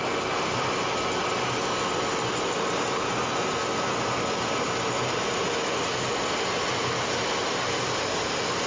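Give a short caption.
Steady machine noise of a small lab blown film line running: extruder drive and the blower feeding cooling air to the film die's air ring, a constant rushing sound with faint steady tones in it.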